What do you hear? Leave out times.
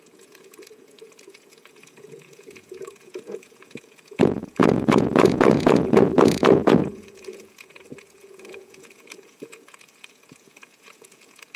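Underwater.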